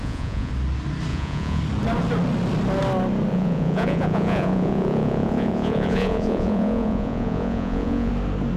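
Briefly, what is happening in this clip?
Road traffic: a motor vehicle's engine rises and falls in pitch as it goes by, over a steady low rumble.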